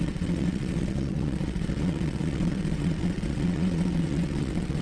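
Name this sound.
motorcycle engine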